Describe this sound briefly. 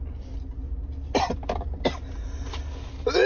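A man coughing.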